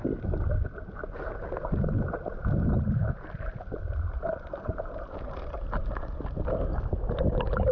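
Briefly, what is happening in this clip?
Muffled water churning and gurgling with irregular low rumbles and a few brief sliding sweeps in pitch.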